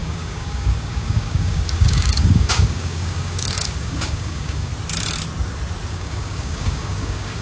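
Ratchet socket wrench clicking in three short bursts as a screw is tightened down.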